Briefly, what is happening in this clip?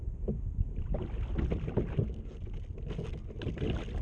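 Wind buffeting the microphone over water lapping at a kayak hull.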